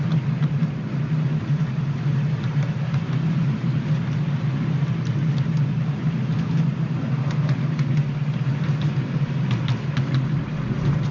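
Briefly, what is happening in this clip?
Small engine running steadily at an even pitch for the whole stretch, with faint clicks and ticks over it.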